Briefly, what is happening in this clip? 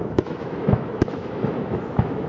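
Fireworks display.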